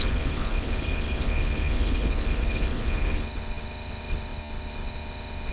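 Steady low electrical hum of the mains-hum kind, loud and unchanging, with nothing else happening.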